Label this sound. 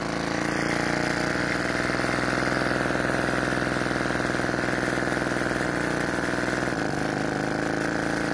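small engine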